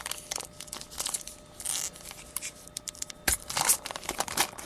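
Baseball card pack wrapper being torn open and crinkled, with irregular crackling rustles that are loudest about three and a half seconds in.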